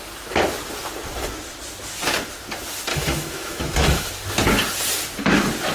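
A few sharp knocks and thumps: one about half a second in, then three in quick succession, each well under a second apart, in the second half.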